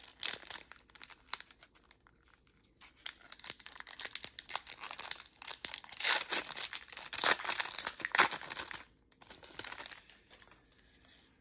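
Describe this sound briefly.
Trading-card pack wrappers being torn open and crinkled.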